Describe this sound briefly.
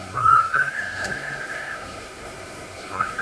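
Whistling.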